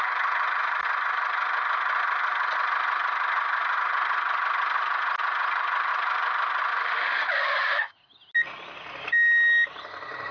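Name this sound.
electric motor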